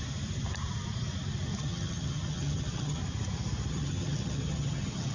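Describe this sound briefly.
Steady low outdoor background rumble.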